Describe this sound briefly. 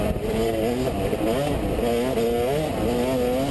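2005 Yamaha YZ250 two-stroke dirt bike engine running as the bike rides along a dirt trail, its pitch rising and falling over and over with the throttle and gear changes. A steady rush of wind and tyre noise runs underneath.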